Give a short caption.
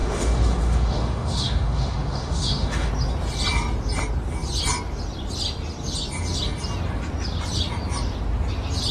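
Small birds chirping over and over, short high calls scattered all through, over a low steady background rumble.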